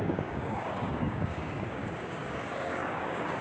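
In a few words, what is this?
motorbike ride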